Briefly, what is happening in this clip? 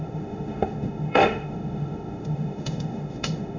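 A kitchen knife clinking against a ceramic plate as asparagus is handled.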